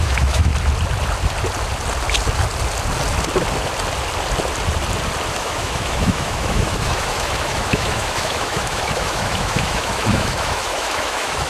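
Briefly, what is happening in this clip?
Shallow, fast mountain stream rushing over a rocky bed: a steady, even hiss of flowing water.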